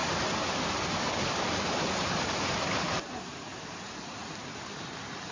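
Small forest waterfall pouring into a rocky pool: a steady loud rush of falling water that cuts abruptly to a quieter, more distant rush of the cascade about three seconds in.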